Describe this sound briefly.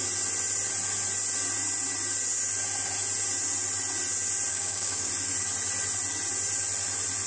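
Small electric power tool running steadily during 800-grit sanding of a steel tool part, a high hiss over a low, even hum.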